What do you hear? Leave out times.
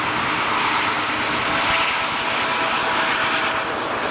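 Several Union Pacific diesel-electric locomotives working hard as they pull a freight train past, their engines running loud and steady with a continuous rumble and a faint steady whine.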